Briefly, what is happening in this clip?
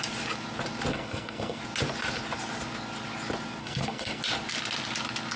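Spatula scraping and knocking against a stainless steel mixing bowl while stirring thick matcha cake batter.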